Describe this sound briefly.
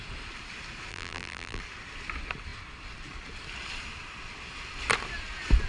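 Kayak running into a river rapid: rushing whitewater builds steadily louder.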